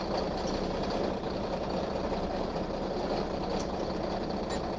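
Flatbed tow truck's engine idling steadily.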